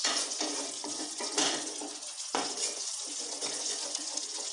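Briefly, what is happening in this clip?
Thick curd-and-spice gravy sizzling and bubbling in a pan over low heat, a steady hiss.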